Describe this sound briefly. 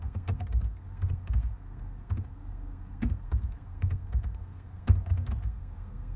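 Typing on a computer keyboard: irregular bursts of keystrokes with short pauses between, over a steady low hum.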